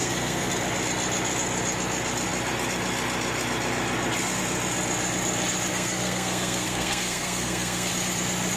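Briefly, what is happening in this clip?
Small petrol engine running steadily, driving a feed chopper as it chops fodder. A steady high whine sits over the engine's hum.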